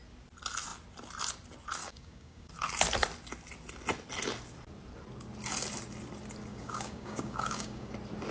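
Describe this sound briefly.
Close-miked eating sounds: a run of crunchy bites and chewing of crisp fried chicken and a sandwich, in short irregular spurts.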